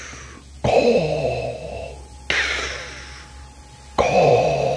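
Darth Vader-style respirator breathing: slow, hissing breaths in and out, a new one about every one and a half seconds, three starting within these few seconds.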